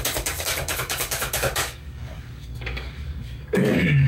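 Tarot deck being shuffled by hand: a quick run of soft card clicks for about two seconds, then quieter handling of the cards. A short voice sound just before the end.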